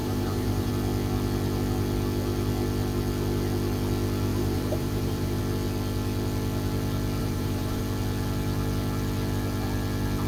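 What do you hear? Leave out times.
Steady low electrical hum with a faint hiss, unchanging throughout, with no other sounds on top.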